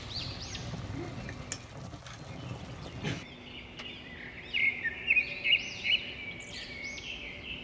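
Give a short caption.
Small birds chirping and twittering in repeated bursts of short high calls, over a faint steady hum.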